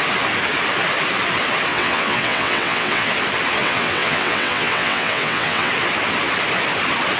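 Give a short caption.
Mountain stream rushing over rocks and down a small waterfall: a steady, unbroken rush of water.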